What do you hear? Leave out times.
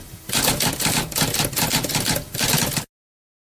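Typewriter keys striking in a quick, uneven run of clacks.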